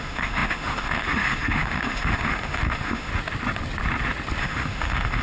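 Footsteps on gravel and mud, a knock about every half second at a walking pace, with wind rumbling on the microphone.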